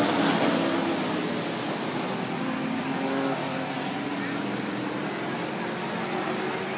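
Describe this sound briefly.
Historic race cars going past at speed on the main straight, one after another, each engine note dropping in pitch as the car passes.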